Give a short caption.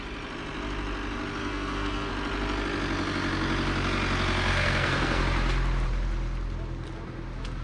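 A motor vehicle's engine running close by.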